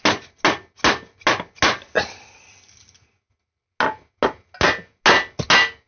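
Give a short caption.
Hammer blows through a block of wood, driving a new steel outer bearing race into an exercise bike's pulley bearing housing.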